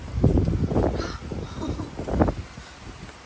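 Four harsh, rasping calls in quick succession over the first two and a half seconds, loud and rough rather than voiced like speech.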